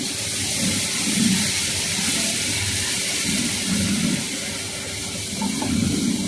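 Water-soaked futkal greens sizzling in hot mustard oil in a wok over a wood fire: a steady hiss that starts suddenly as the wet leaves go in.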